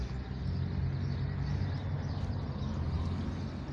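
Street traffic: a motor vehicle's engine running steadily, heard as a low hum over road noise.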